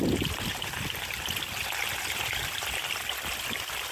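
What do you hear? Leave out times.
Steady splashing and trickling of water, a hiss dotted with small drips.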